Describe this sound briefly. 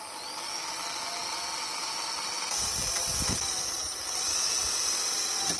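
Electric drill boring into the thin tin lid of an old coffee grinder.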